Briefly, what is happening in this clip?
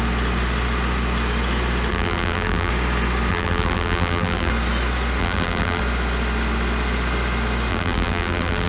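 Kubota L4701 tractor's diesel engine running steadily under load while pushing snow, heard from the operator's seat.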